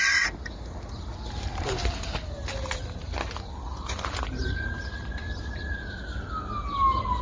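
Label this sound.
angle grinder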